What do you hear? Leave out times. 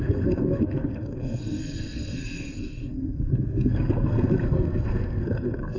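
Scuba diver breathing through a regulator underwater.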